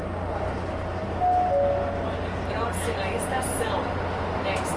Pedro II - Brás, São Paulo - SP, 03216-050, Brasil - interior vagão de metrô de são paulo
captação estéreo com microfones internos